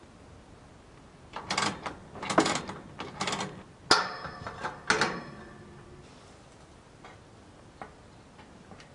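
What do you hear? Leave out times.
Metal clicks and clattering as a round kerosene heater's small hinged hatch and fittings are handled, one knock leaving a brief metallic ring. A single sharp click follows later.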